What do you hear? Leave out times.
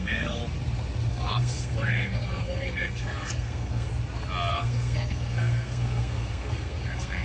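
A boat's engine running steadily at idle, a continuous low hum, with people's voices talking indistinctly over it.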